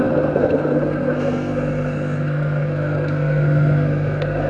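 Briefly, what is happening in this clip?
Steady machinery drone heard underwater, a hum of several held tones.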